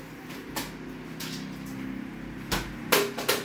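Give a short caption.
Kitchen handling sounds: several sharp knocks and clicks as a refrigerator is opened and plastic containers and dishes are taken out and set down on the counter.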